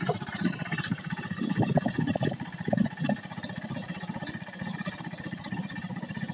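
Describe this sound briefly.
Mahindra mini tractor's diesel engine running steadily under load as it pulls a spring-tine cultivator through tilled soil.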